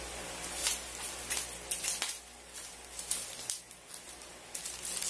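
Thin plastic packaging crinkling and rustling in short, scattered crackles as it is snipped with scissors and pulled open, over a steady low hum.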